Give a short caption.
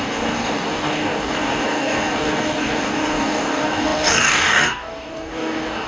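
Bernardo metal lathe turning a steel bar: the motor and gearing run with a steady hum under the hiss of the tool cutting.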